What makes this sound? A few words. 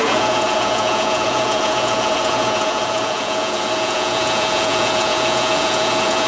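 metal lathe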